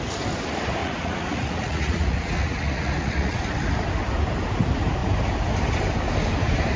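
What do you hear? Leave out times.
Wind rushing steadily, with a low rumble of wind buffeting the microphone.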